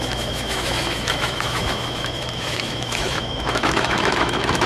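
Plastic zip-top bag crinkling and rustling as it is handled, a scatter of small irregular crackles and clicks. A steady faint high-pitched whine sits underneath.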